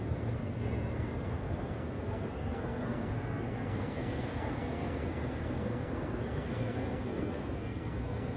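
Steady mall ambience: a low rumble under a murmur of shoppers' voices.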